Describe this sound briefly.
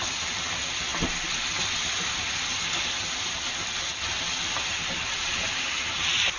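Diced chicken with spices and tomato sizzling in hot oil in a pan while being stirred, a steady frying hiss with an occasional click of the spatula against the pan.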